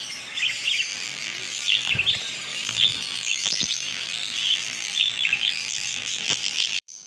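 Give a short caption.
A cage of lovebirds, lutino peach-faced and green Fischer's, chattering together in continuous shrill twittering.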